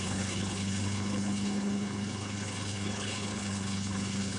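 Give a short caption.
Engine running steadily with a low hum.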